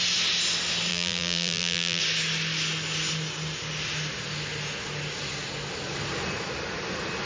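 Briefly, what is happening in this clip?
Delta Boeing 737's jet engines running steadily as the airliner rolls along the runway: a loud even rush of engine noise over a low hum.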